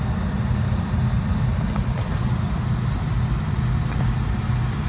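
Engine running steadily with a low hum, heard from inside a Jeep's cabin. It cuts out abruptly just before the end.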